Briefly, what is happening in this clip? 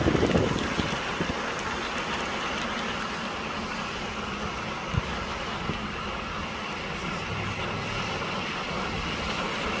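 Car tyres hissing on a rain-soaked road, heard from a moving car.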